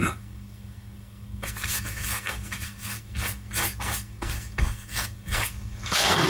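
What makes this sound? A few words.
paintbrush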